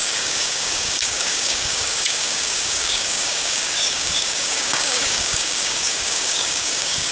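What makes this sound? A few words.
eating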